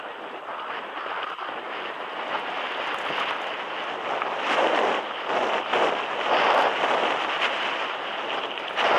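Wind rushing over an action camera's microphone with a mountain bike's tyres rolling over a dirt track at speed. The rush swells louder a few times, most strongly near the end.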